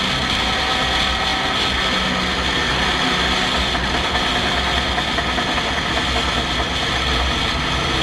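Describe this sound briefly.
Onboard sound of an open-cockpit racing car at speed.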